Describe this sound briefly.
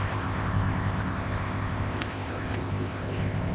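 Steady urban background noise: a continuous hiss with a low hum underneath and a few faint clicks.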